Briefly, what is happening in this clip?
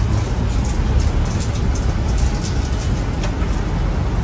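City bus driving along the road, heard from inside the cabin: a steady low rumble with road noise and a few light clicks.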